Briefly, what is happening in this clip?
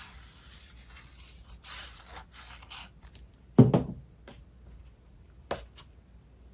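Sheets of craft paper and cardstock being handled and slid across a tabletop, a scratchy rustling.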